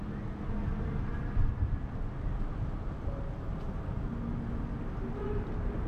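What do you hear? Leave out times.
Road traffic heard during a bicycle ride: a steady low rumble.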